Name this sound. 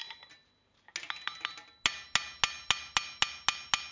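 hammer on anvil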